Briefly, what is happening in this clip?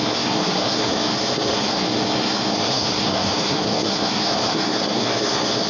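Steady rush of whitewater pouring through a shallow boulder rapid on a river.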